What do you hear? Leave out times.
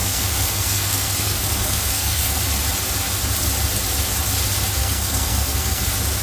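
Sliced onions sizzling steadily in hot oil in a kadhai, a continuous even frying hiss.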